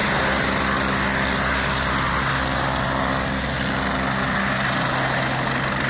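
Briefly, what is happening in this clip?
Helicopter taking off and flying away.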